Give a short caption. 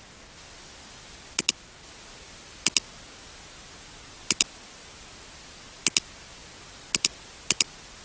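Computer mouse clicking about fifteen times at uneven intervals, each click a quick double tick, over an otherwise silent background.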